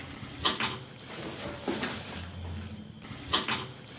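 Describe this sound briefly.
A plastic container knocking and clattering.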